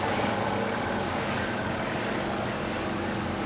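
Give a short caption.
A motor engine running with a steady low hum that slowly fades.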